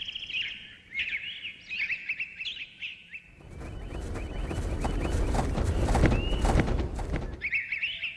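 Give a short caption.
Small birds chirping and calling repeatedly in a forest ambience.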